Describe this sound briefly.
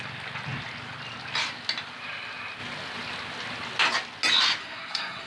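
Steel spoon scraping and knocking against a steel kadai while curry is ladled out onto a plate.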